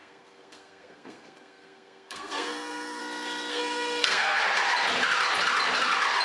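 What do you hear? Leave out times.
1995 12-valve Cummins 5.9 L inline-six diesel with a P-pump being started after a head gasket replacement.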